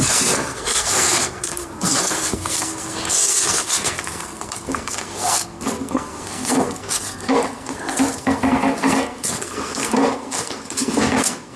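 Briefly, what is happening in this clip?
Handling noise from someone moving about on a floor: scattered light knocks and clicks with rustling and shuffling.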